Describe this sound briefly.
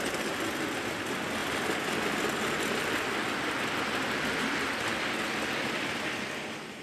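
OO-gauge Hornby Black 9F model steam locomotive with a tender-mounted motor running, its motor humming and the wheels of its long train of coal wagons rattling over the track joints.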